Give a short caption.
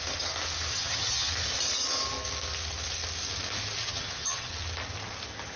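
Chopped onion and garlic sizzling in hot mustard oil in a wok with cumin seeds and bay leaves, stirred with a metal slotted spoon that scrapes and clicks against the pan now and then.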